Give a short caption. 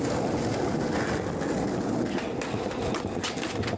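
Skateboard wheels rolling on concrete, with many sharp clacks of the board striking the ground.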